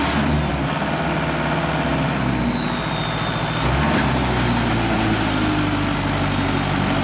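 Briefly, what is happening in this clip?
Diesel engine of a loaded, flat-bottomed mud sled working hard in sticky paddy mud.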